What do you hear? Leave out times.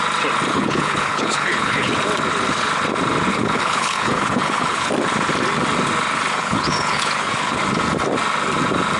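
A gill net and fish being handled by hand in a small boat: irregular rustles and knocks over a steady hum.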